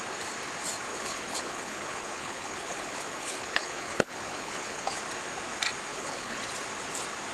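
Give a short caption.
Open wood fire burning under a cooking pot.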